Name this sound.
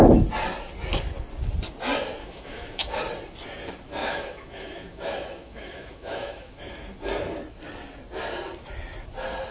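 breathing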